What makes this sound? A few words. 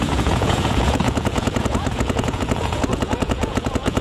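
paintball marker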